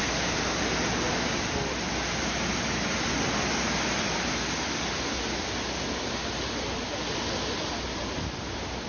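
Steady rush of ocean surf below the cliff, mixed with wind on the microphone.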